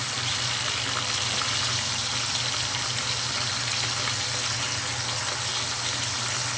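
Milkfish pieces frying in coconut oil in a wok, the oil sizzling as a steady, even hiss. A steady low hum runs underneath.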